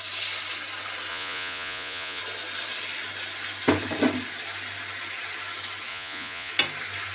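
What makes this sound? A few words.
sizzling pan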